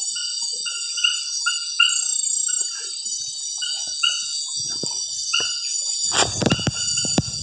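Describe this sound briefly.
Night forest chorus: a steady high-pitched insect trill.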